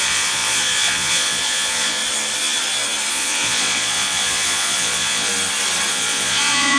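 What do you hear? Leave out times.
A cordless power tool running steadily as it cuts into the foam insulation of a SIP panel, with a steady hiss.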